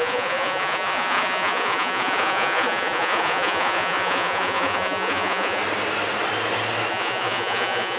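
Melbourne Metro electric suburban train accelerating: a whine climbs slowly in pitch over the steady running noise of the train.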